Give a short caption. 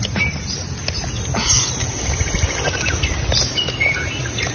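Grilled crab shells being cracked apart and chewed close by: scattered crunches and sharp clicks with wet munching, over a steady high-pitched background drone.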